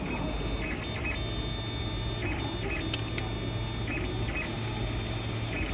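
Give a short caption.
BCP-01 RepRap 3D printer printing: its stepper motors whine in short repeated bursts as the print head and bed move, over a steady fan hum.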